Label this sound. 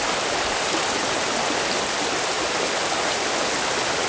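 rain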